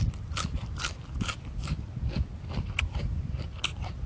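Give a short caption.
Close-miked chewing of a crunchy raw green vegetable.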